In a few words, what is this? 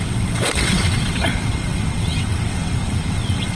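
golf club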